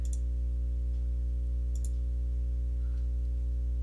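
Steady low electrical hum from the recording setup, with a few faint computer mouse clicks, one near the start and one about two seconds in.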